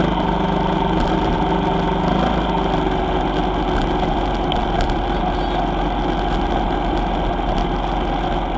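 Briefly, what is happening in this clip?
Vehicle engine running steadily on the road.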